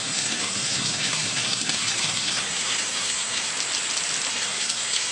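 Steady rain falling, a continuous hiss dotted with many small drop ticks.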